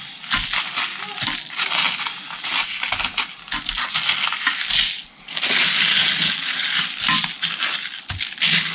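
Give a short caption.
Newspaper crinkling and rustling as hands handle stiff, salt-dried squid pieces in a newspaper-lined tray, with a few sharp knocks.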